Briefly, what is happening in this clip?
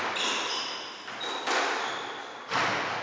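Squash rally.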